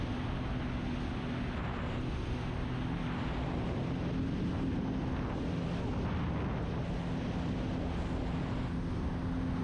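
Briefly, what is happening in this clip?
Jet ski engine running at steady cruising speed, holding an even note, with the rush of spray and water off the hull around it.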